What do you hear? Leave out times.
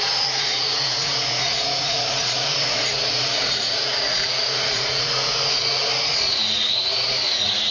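A handheld electric power tool running continuously while it works a cow's hoof during trimming. Its whine wavers up and down in pitch as the load on it changes.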